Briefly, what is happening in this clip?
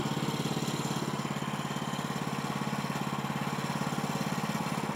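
Woodland Mills HM130MAX bandsaw mill running steadily, engine and blade loud as the sawhead is pushed through a pine log.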